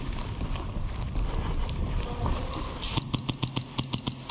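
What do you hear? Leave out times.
Rumbling, rustling movement noise from a player running through a building with airsoft gear.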